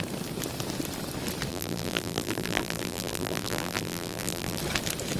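Open wood fire crackling, with scattered sharp pops at irregular intervals.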